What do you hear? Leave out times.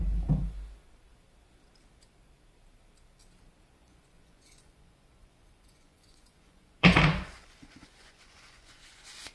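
Bench handling sounds.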